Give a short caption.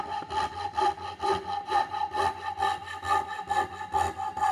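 Coping saw cutting a straight line through plywood in fast, even back-and-forth strokes, with a ringing tone under the strokes that slowly sinks a little in pitch.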